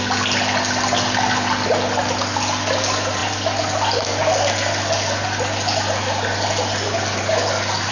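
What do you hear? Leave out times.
Water thread curtain fountain: water running down rows of vertical threads and falling into a stainless-steel trough, a continuous patter of small drips and trickles. A steady low hum runs underneath.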